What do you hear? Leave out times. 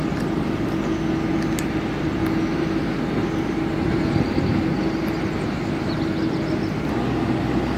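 Railway station ambience.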